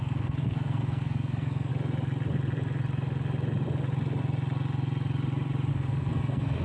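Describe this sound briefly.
Motorcycle engine running steadily while riding along, under a constant rush of wind and road noise.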